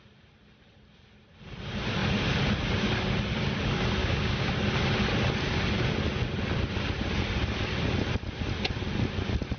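Wind buffeting the microphone on the deck of a moving ferry: a faint steady rumble for about two seconds, then loud wind noise coming in suddenly, gusting unevenly near the end.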